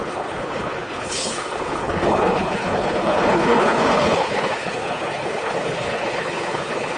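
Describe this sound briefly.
Six-wheel trial truck's diesel engine working hard under load over steep rocky ground.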